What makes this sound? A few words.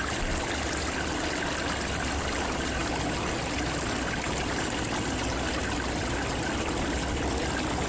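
stream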